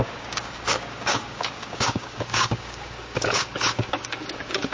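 Irregular light clicks and taps as a geared e-bike hub motor is handled and turned over on a bench, its metal shell and the cable's plug knocking lightly.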